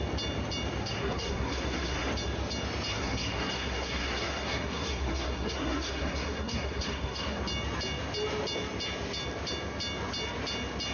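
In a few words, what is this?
freight train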